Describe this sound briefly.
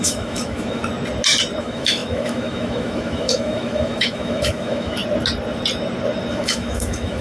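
Eating by hand: scattered small clicks and smacks of chewing and of fingers picking fried tilapia off a plate, irregular and close to the microphone, over a faint steady hum.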